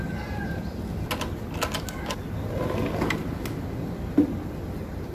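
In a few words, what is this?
clicks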